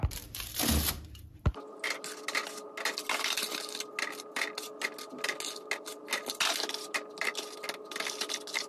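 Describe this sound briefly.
Irregular light knocks and clicks of fruit and eggs being set by hand into a black wire fruit basket, the items tapping against the wire and each other.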